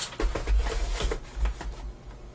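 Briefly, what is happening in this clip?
Cardboard Pepero snack boxes being handled and stacked on a desk: dull thumps as boxes are set down.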